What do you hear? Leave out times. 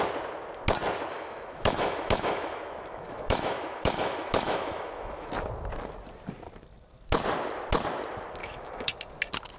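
A string of pistol shots fired from an STI Trojan during a timed course of fire, many in quick pairs.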